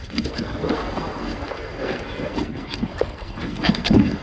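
Fillet knife slicing through a gold spot sweetlip on a plastic cutting board, making small scraping and crackling cuts, with one short louder thump a little after four seconds in. Small waves wash at the shore behind.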